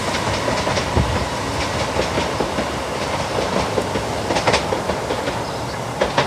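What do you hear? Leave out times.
Class 377 Electrostar electric multiple unit running away along the track, its wheels rumbling and clicking over the rail joints. The sound slowly fades as the train moves off.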